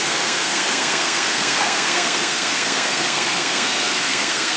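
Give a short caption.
Waterfall pouring over a rock ledge into a pool below: a steady, unbroken rush of falling water.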